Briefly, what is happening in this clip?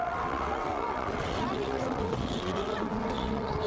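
Electric indoor go-karts racing around the track, their motor whine rising and falling as they speed up and slow down through the corners.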